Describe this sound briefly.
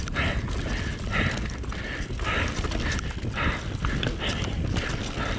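Mountain bike riding fast down a dirt forest trail: knobby tyres rumbling over the ground and the bike clattering and rattling over bumps and roots, in a continuous series of short knocks. Wind buffets the microphone throughout.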